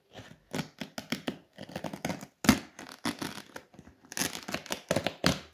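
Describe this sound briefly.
Duct tape being slit and peeled off a taped box in irregular tearing, scraping rasps, with a few sharp knocks as the box is handled on a wooden workbench.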